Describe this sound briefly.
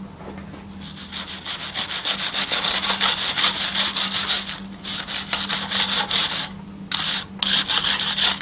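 Hand hammer striking a thin hot spring-steel bar on an anvil in quick groups of blows, each with a bright anvil ring.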